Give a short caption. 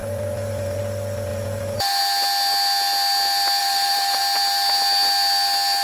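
Compressor nebulizer (Omron NE-C28) running with a steady motor hum, the sound sped up fourfold.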